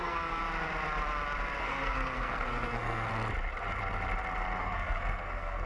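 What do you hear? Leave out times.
Two-stroke racing kart engine heard from on board, revving up hard along the straights and dropping in pitch as it brakes for each corner, several times over, with other karts' engines close by.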